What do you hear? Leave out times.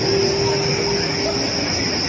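Insects trilling in one steady, unbroken high-pitched chorus.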